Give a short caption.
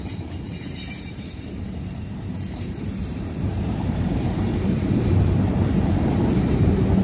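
Flatcars loaded with armored vehicles rolling past on a freight train: a steady low rumble of steel wheels on rail.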